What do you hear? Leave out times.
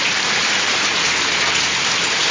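Heavy rain falling steadily on the yard and roof: an even hiss.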